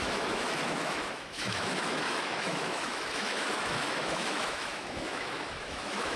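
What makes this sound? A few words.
waves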